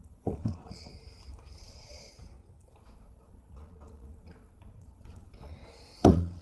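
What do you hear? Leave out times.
Small plastic clicks, taps and scrapes of an HTC myTouch 3G phone being put back together: the SIM card, the microSD card and the back cover fitted by hand. Now and then there is a sharper knock of the handset on the table.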